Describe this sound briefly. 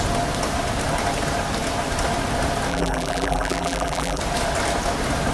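Steady rain falling, an even hiss over a faint steady hum.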